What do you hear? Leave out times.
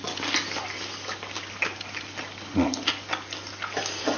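Eating sounds.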